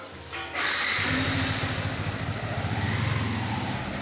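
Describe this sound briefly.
A motor vehicle engine.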